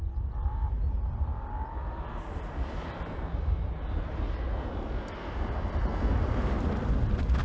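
Porsche Panamera E-Hybrid driven hard through a cone slalom and passing close by, its engine and tyre noise building as it approaches over a steady low rumble. There are a few sharp clicks near the end.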